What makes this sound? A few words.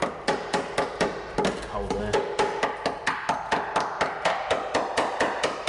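hammer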